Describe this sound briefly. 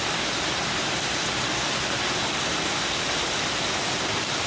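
Steady rain falling in a storm, an even hiss throughout.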